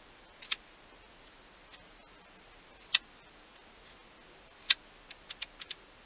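Homemade steel spindle start/stop lever mechanism worked by hand, its lever moving in the housing with sharp metallic clicks: three single clicks about two seconds apart, then a quick run of five lighter ticks.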